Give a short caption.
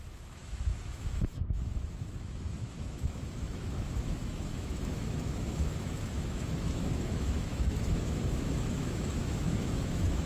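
Steady rain on roofs during a thunderstorm, growing slowly louder.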